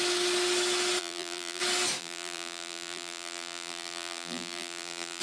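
Electric vegetable-slicing machine running: a steady motor hum over a whirring rush from the spinning cutter disc, dipping briefly about one and a half seconds in.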